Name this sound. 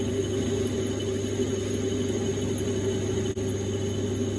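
metal lathe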